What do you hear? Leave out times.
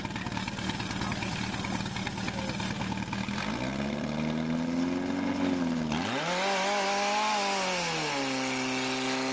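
Portable fire pump's small petrol engine idling.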